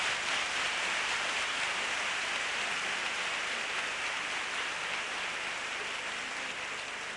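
Theatre audience applauding, a steady, dense ovation that slowly dies away near the end.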